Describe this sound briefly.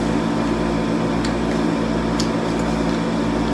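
Steady low hum and room noise with a constant drone, marked by a few faint scattered ticks.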